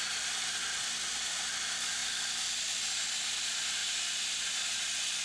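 Bench belt grinder running with a metal throttle-body flap pressed against its belt, giving a steady grinding hiss over the motor's hum as the cut edge is sanded smooth; it cuts off at the very end.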